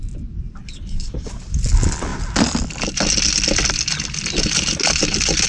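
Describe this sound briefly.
A hooked bass thrashing and splashing at the water's surface.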